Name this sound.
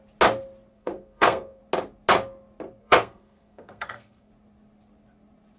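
mallet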